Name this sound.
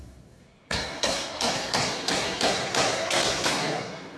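laminate flooring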